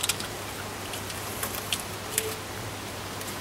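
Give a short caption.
Gray short-tailed opossums scurrying over wood-chip bedding and bark, their claws making scattered light clicks and patters.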